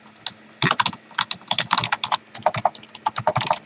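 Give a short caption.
Typing on a computer keyboard.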